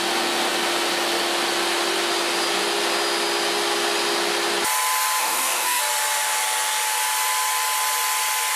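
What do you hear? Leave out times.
Jobsite table saw with a dado stack running, a steady motor whine as the dados are cut.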